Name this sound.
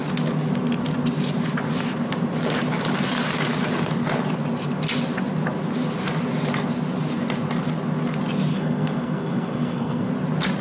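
paper rustling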